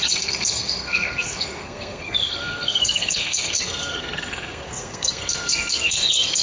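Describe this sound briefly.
Several songbirds singing, with repeated fast high trills and many short falling whistled phrases, over a faint steady rush of flowing river water.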